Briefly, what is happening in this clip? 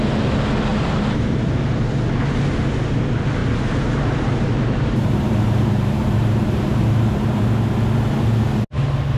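A boat's engine running at speed, with rushing water from the wake and wind on the microphone.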